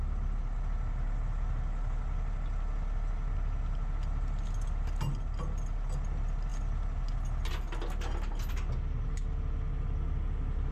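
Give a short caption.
Diesel engine of a heavy rotator tow truck running steadily, driving the boom hydraulics during a lift.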